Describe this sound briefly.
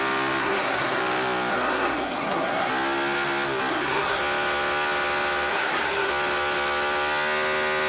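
Motorcycle engine held at high revs during a burnout, its rear tire spinning and smoking on the pavement.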